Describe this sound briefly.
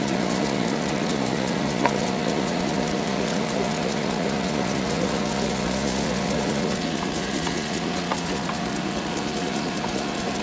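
Aquarium pump humming steadily, with a couple of faint sharp clicks or taps.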